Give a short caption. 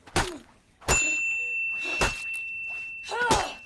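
Film sound of a violent struggle: a series of heavy thuds and smacks at irregular spacing, mixed with a person's pained groans and cries.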